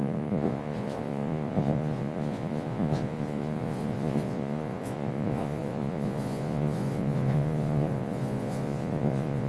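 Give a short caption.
Cabin running noise of an N700 series Tokaido Shinkansen train in motion: a steady rumble with a few faint clicks.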